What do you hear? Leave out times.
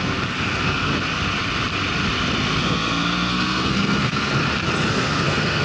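Wind rushing over a motorcycle-mounted camera at road speed, with the motorcycle's engine running faintly underneath.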